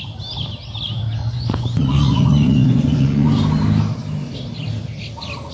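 Small birds chirping and twittering again and again. A single sharp click comes just before one and a half seconds in, then a low steady drone, the loudest sound, from about one and a half to three and a half seconds in.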